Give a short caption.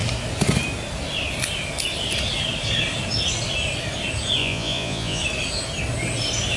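Small hatchet chopping a thin stick against the ground.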